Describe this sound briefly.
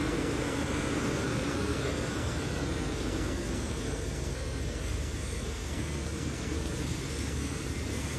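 Passenger coaches of a diesel-hauled express train rolling slowly past the platform.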